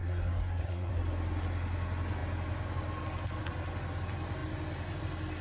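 Jaguar XKR's supercharged 4.2-litre V8 idling steadily, a low even hum with no revving.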